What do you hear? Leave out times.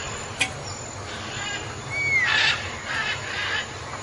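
Several birds calling and chirping.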